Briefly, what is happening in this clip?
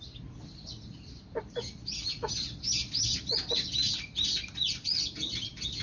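Chicks peeping in two stretches of rapid, high chirps.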